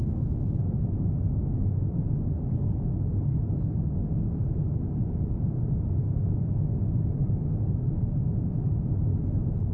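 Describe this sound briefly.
Steady low rumble inside the cabin of an Airbus A350-900 in flight: its Rolls-Royce Trent XWB engines and the air rushing past the fuselage, unchanging throughout.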